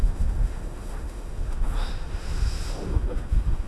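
Wind buffeting the microphone: a low, gusty rumble, with a faint high whine about halfway through.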